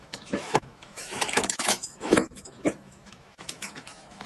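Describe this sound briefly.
Plastic bathroom storage pieces being handled: a drawer, a hinged flap and a bin lid opened and shut in a run of sharp clicks and knocks, with a couple of brief rustles.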